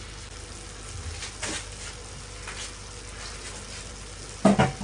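Tomato slices and peppers frying gently in oil and butter in a nonstick frying pan: a faint, steady sizzle with a few scattered crackles. A brief louder sound comes about four and a half seconds in.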